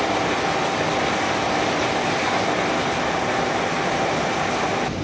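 Steady mechanical running noise with a faint hum, dropping somewhat near the end.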